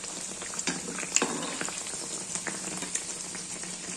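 Malpua pancakes of khoya batter frying in hot oil in a pan, a steady sizzle and bubbling, with a few light clicks of a perforated metal slotted spoon against the pan as they are turned.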